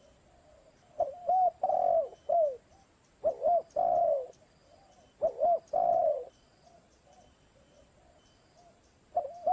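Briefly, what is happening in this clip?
Spotted dove cooing: repeated phrases of several low, arched coos, with pauses between phrases.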